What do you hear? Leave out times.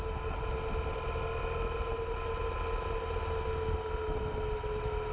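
BMW R 1200 GS flat-twin boxer engine running at low town speed, heard from on the bike: a steady drone.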